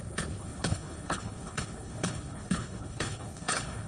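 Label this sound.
wooden stake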